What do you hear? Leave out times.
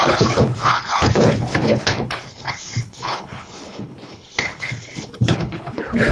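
A frightened brushtail possum scrabbling and knocking about in a panic among the shelves and furniture: a long, irregular string of knocks, scrapes and rustles, with some animal vocal noise.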